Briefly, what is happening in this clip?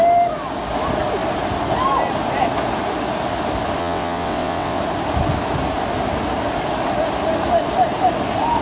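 Whitewater of a river waterfall rushing steadily.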